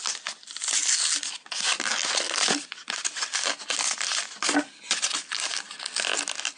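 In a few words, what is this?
card pack wrapper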